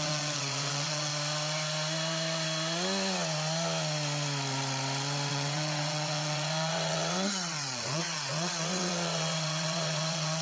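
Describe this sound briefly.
Jonsered 2054 two-stroke chainsaw cutting through a dry, hard ash log at full throttle, its engine pitch steady under load.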